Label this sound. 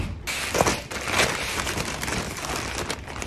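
paper wrapping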